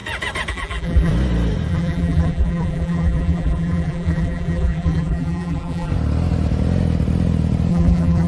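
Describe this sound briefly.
Yamaha YZF-R6 inline-four sportbike engine being started.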